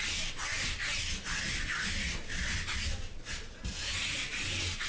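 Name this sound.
rubbing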